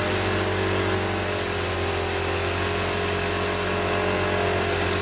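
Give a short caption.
Air pump running for inflation: a steady motor hum under a loud rushing hiss of air.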